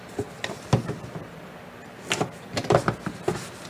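Small cardboard trading-card box being handled and turned over by hand: a scatter of faint taps, knocks and rubs, a few single ones in the first second and a busier cluster in the second half.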